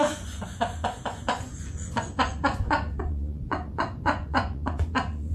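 A woman laughing uncontrollably in a long run of short pulses, about three a second, with no words.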